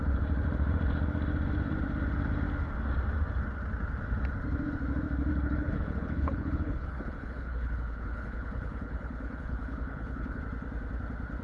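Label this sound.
motorcycle engine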